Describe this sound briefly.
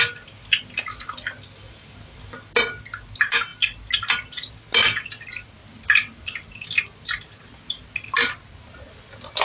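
Irregular sharp crackles, clicks and drips: dry roqaq pastry sheets crackling as they are handled and laid in a baking pan, while a broth, milk and butter mixture drips and is spooned over them.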